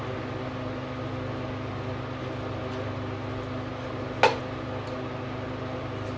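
A steady machine-like hum holding one pitch, with one sharp click about four seconds in, as a removed water-pump bolt or other small metal part is set down.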